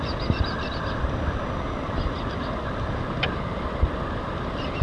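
RC scale rock crawler creeping slowly over rock, its small electric drivetrain faint under steady outdoor background noise, with a few light knocks and short high chirps.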